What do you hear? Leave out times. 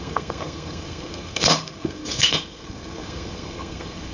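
Spring-loaded desoldering pump (solder sucker) snapping as it fires and is re-cocked, pulling molten solder off through-hole capacitor joints on a circuit board.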